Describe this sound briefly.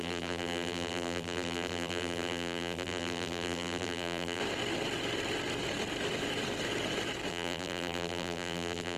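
Steady road, tyre and engine noise inside a car's cabin while it cruises at highway speed.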